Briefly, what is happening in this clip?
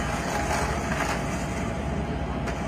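Electric hand mixer running steadily, its beaters whipping dalgona coffee mixture with cocoa powder in a glass bowl.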